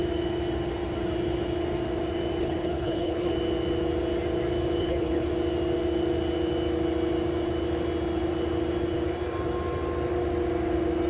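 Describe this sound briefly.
Mobile crane's diesel engine running steadily with a constant high whine while the crane hoists and swings a heavy load.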